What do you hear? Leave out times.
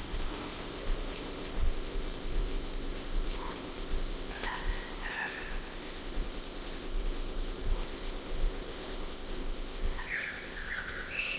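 Forest insects chirring.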